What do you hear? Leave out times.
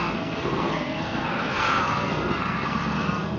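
Off-road vehicle engines running on sand dunes.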